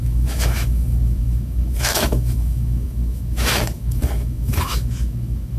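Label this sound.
rope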